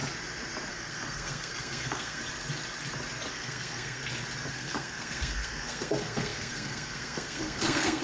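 Tap water running steadily into a sink, with small clicks and a sharp knock about five and a half seconds in and a short rustling burst near the end.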